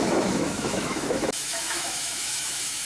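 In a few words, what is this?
steam locomotive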